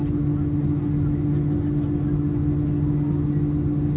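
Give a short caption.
Steady cabin drone of an Airbus A321-200 airliner on its landing flight: a low rumble with a steady hum on two pitches, one about an octave above the other.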